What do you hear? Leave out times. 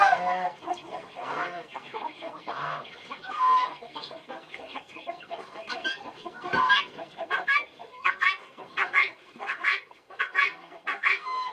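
A flock of chickens clucking continuously, many short overlapping calls, with geese calling among them.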